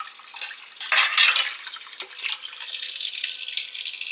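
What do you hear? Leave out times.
Kitchen faucet running into a sink during hand dishwashing.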